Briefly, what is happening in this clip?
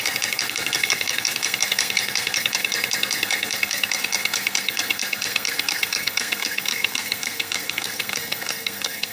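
Wiggers Stiwi2 model Stirling engine running with a fast, even mechanical ticking.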